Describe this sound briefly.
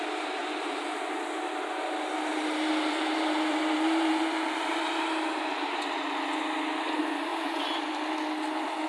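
JCB crawler excavator's diesel engine running hard under hydraulic load while it digs and swings.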